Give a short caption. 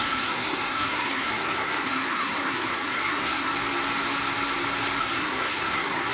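Food sizzling gently in a nonstick wok on an induction cooktop, over a steady hum.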